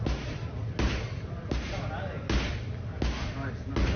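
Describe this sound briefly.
Boxing gloves slamming into a hand-held heavy bag.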